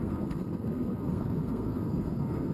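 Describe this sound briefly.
Wind buffeting and road vibration picked up by a handlebar-mounted GoPro Hero 2 on a moving bicycle.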